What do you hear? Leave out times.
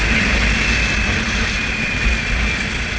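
Wind rushing over the microphone of a camera mounted on a moving motorbike, with the bike's engine and road noise underneath as a steady low rumble.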